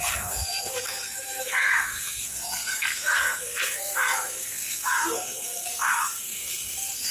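Crows cawing: a series of short, harsh caws about once a second, faint.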